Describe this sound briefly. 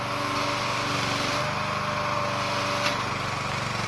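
Engine-driven machinery running steadily.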